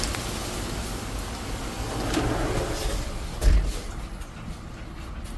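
A door being shut with one heavy thump about three and a half seconds in, after which the outside background noise drops away; before it come a few sharp clicks and some rustling, and faint ticks follow.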